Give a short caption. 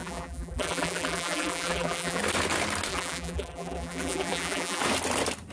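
Plastic snack packets with foil linings and a black plastic bag crinkling as they are gathered up and moved.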